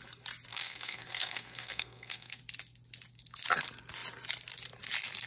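Plastic trading card pack wrapper being torn open and crinkled between the fingers, in a string of short crackling bursts.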